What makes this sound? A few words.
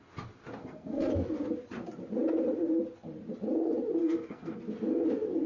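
pigeon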